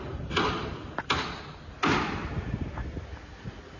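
Hammering during construction work: a sharp bang, then a quick double knock, then the loudest bang about two seconds in, each followed by an echo.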